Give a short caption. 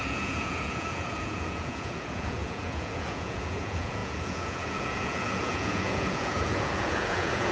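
Flytoget electric airport express train pulling out of the platform and picking up speed, with a steady rumble and a faint electric whine.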